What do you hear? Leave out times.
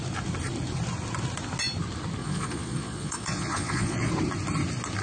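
Food frying in hot oil in a wok over a wood fire, sizzling with a steady hiss.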